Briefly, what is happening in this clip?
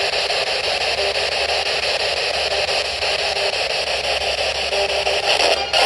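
Steady hiss of radio static, fairly loud.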